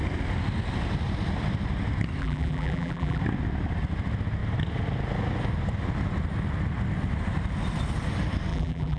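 Motorcycles running at low speed in a group: the BMW F800GS carrying the camera and the cruiser motorcycles just ahead, a steady low engine sound that keeps an even level throughout.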